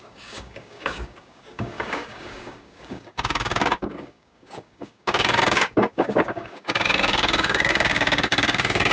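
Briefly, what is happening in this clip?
Wooden plywood router-carriage parts and a plunge router being handled and fitted together on a workbench: scattered knocks, taps and clatter of wood.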